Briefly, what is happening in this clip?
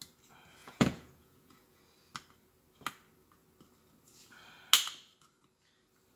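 Plastic clips of a car's blower motor control module housing clicking and snapping as they are pried at with a small hook tool, among lighter taps and handling of the plastic.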